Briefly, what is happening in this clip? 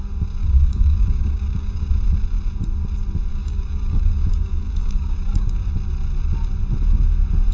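A steady low hum and rumble of background noise, with faint short clicks scattered through it.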